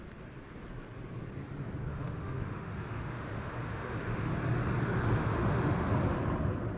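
A car passing by, its engine and tyre noise growing louder to a peak about four and a half to five and a half seconds in, then fading.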